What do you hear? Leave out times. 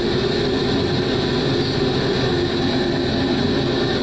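A steady, loud mechanical drone, like a fan or motor running, that cuts out briefly a few times.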